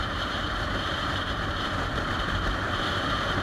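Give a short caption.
Steady wind rush on the microphone of a moving motorcycle, with the 2013 Triumph Rocket 3 Touring's engine running underneath at an even cruising speed.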